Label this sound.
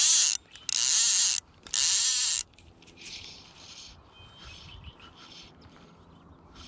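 fly reel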